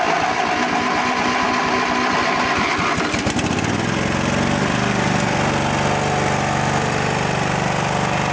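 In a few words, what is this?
lawn tractor engine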